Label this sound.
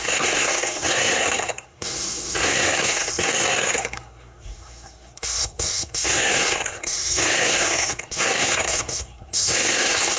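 paint sprayer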